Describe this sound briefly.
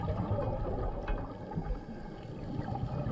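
Underwater sound on a coral reef.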